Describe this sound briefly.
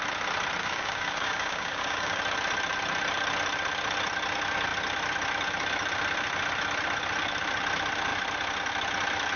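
Detroit Diesel Series 60 12.7-litre inline-six diesel engine of a Freightliner ST120 semi truck idling steadily.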